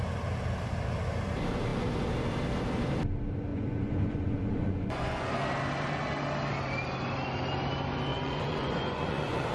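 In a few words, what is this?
combine harvester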